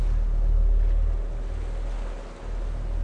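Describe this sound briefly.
A deep rumble that swells and eases in long surges, over the rushing wash of choppy lake water.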